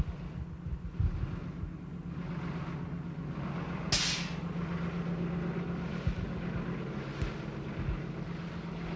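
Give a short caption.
Outdoor shoreline sound: wind buffeting the microphone and water washing at the edge.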